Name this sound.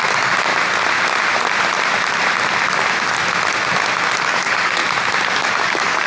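crowd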